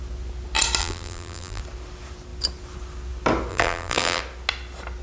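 Small clicks and knocks of hands working a billiard cue's butt end and its bumper with a metal hex key, then a short scrape about four seconds in as a hand reaches to the tools on the wooden desk.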